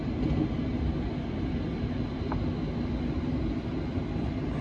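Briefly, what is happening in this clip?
Steady low background rumble of room noise, with a few faint clicks.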